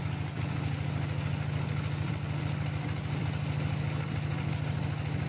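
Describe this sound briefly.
Large band sawmill cutting a teak log: steady loud machine noise with a rapid rattle.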